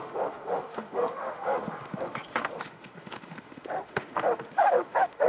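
Working sheepdogs barking in short repeated barks, louder and faster near the end.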